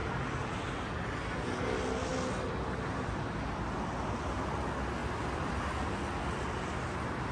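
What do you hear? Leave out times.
Steady outdoor city ambience of distant road traffic.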